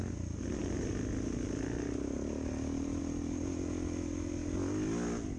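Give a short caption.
Suzuki DR 400 dual-sport motorcycle's single-cylinder four-stroke engine running under way, its pitch rising and falling several times with throttle and gear changes.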